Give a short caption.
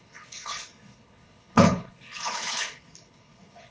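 Grated coconut squeezed by hand in a pan of water to extract coconut milk.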